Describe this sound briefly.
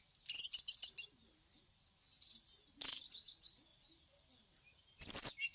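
Caged jungle flycatcher, the bird Indonesian keepers call SRDC (sikatan rimba dada coklat), singing at length in quick, varied high phrases full of fill notes, with short pauses between. A few sharp clicks sound in between.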